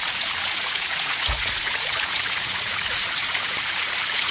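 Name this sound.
waterfall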